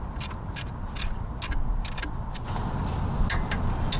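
Ratcheting torque wrench on a 14 mm socket tightening a skid plate bracket nut, each back-swing giving a sharp click, a few per second, with a couple of louder clicks near the end as the nut is brought up to 30 foot-pounds.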